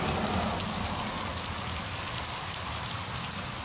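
Heavy rain pouring down: a steady hiss of raindrops with a fine crackle of drops striking the ground and surfaces.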